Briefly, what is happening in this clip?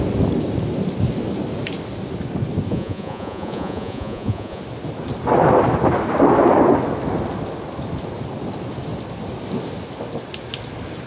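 Heavy rain pouring steadily onto a street in a thunderstorm, with thunder rumbling.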